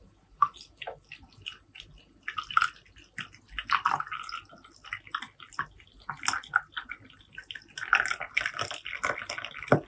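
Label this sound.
pouring liquid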